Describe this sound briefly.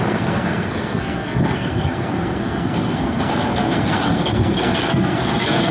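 Loaded container trucks driving past on a road: a steady engine and tyre rumble.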